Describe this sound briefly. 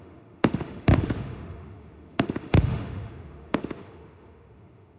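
Aerial fireworks bursting in a continuous display.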